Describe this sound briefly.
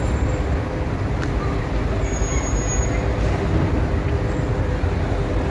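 RER E MI2N double-deck electric train approaching along the track.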